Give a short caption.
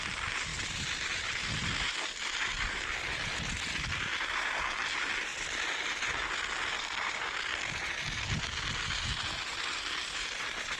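Bicycle riding over snow: a steady crackling hiss of tyres on the snowy surface.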